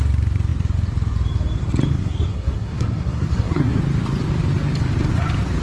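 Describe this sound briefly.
Street traffic: motorcycle and other vehicle engines running and passing close, over a steady low rumble.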